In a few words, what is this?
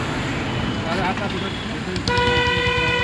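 tone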